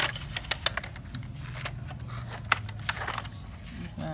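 Plastic toy excavator digging in sand: scattered sharp clicks and scrapes of the plastic arm and bucket working the sand, with a faint low hum for about two seconds in the middle.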